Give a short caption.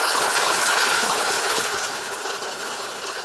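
Hard plastic wheels of a child's toy trike rolling and sliding on wet asphalt, a continuous gritty rumble.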